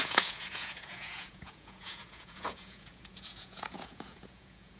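A paper page of a picture book being turned by hand: a quick rustle and crinkle at the start, then a few faint taps and rustles as the page settles.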